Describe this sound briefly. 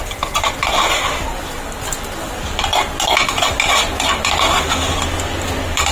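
A metal spoon scraping and clicking against the inside of a mortar as ground ginger and garlic paste is scooped out onto the meat. It comes in three spells.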